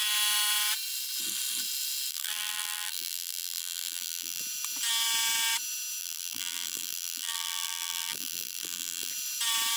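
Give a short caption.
Milling machine spindle whining as an end mill takes light cuts to mill a slot in a 4140 steel bar.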